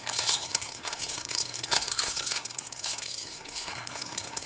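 Plastic baby activity toy being batted and handled by small hands: a string of irregular plastic clicks and rattles.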